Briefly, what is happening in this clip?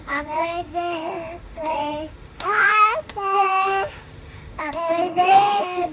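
Young children singing in high voices, in short phrases with some held notes.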